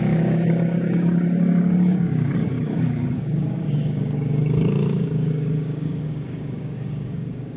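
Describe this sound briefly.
Engine and road noise of a vehicle driving through town traffic.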